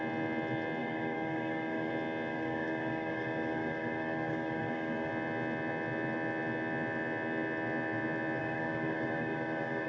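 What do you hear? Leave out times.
Jet airliner's engines heard inside the passenger cabin in flight: a steady drone with several fixed tones over a rushing hiss.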